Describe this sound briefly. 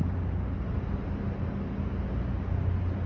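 Large ship's engine giving a steady low drone under a broad rush of wind on the microphone.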